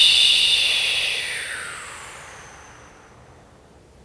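A woman's long, slow exhale through the mouth: a breathy hiss that fades away over about three seconds. It is the release of a deep breath taken in through the nose and held with a root lock in a yoga breathing exercise.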